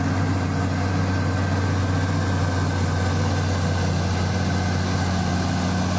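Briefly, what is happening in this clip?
Steyr 9145 tractor's diesel engine running steadily under load while pulling a mounted plough through the soil.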